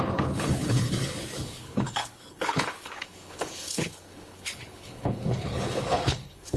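Clattering, rattling and several sharp knocks as a laser engraver with a metal frame is shifted and set down on its work surface.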